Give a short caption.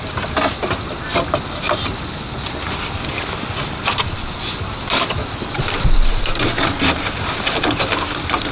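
Bamboo poles being handled and lashed together with cord: scattered knocks and clatters of hollow bamboo, with rustling and the rub of cord pulled tight. A faint steady high tone sits behind it.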